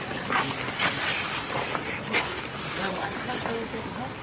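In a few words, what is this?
voices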